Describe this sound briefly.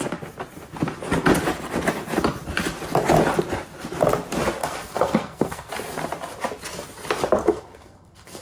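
Cardboard packaging and a plastic bag being handled while a coffee maker is unpacked: irregular rustling, scraping and knocks.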